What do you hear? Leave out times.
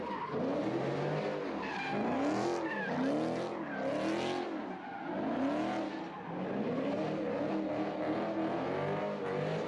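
Dodge Challenger spinning donuts with tyres screeching: the engine is held at high revs and its pitch rises and falls over and over as the car circles.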